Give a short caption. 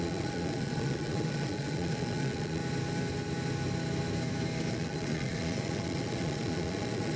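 Snowmobile engine running steadily while riding across snow.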